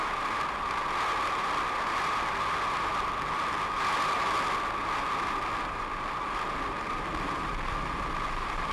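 Steady, loud rush heard from inside a moving car in a cloudburst: heavy rain on the car's body and tyres on the streaming wet road.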